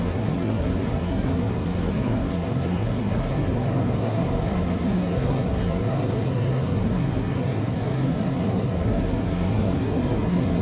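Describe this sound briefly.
Engine and spinning propeller of a single-engine light airplane in flight, a steady, unchanging drone heard inside the cockpit.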